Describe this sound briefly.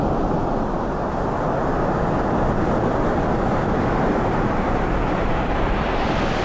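Ocean surf breaking and washing up a sand beach: a continuous rush of waves.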